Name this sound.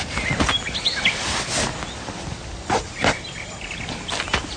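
birds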